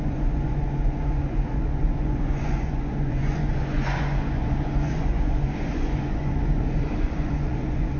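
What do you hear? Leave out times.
BMW E39 535i's V8 engine and road noise while driving, a steady low drone at an even pitch, with a few faint knocks.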